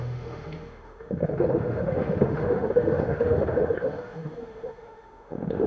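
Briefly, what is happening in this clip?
A diver breathing underwater through a regulator fed by a homemade 12-volt aerator air line.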